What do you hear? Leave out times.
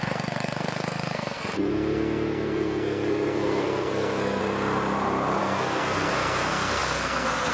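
Predator 212 single-cylinder engine with an aftermarket header and muffler on an off-road go-kart, running under throttle as the kart drives.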